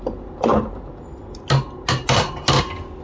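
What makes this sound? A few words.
espresso machine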